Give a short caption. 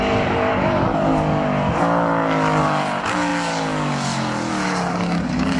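Acura NSX race car accelerating hard uphill, its engine note climbing through each gear and dropping at every upshift. It grows fainter as the car gets farther away and comes back louder again. After an abrupt cut, a race pickup truck's engine revs up through the gears the same way as the truck approaches.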